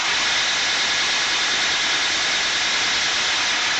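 Corded Milwaukee power drill running steadily, spinning the reel of a Great States push reel mower so that its blades scrape against the oiled bed knife: back-lapping to sharpen the reel.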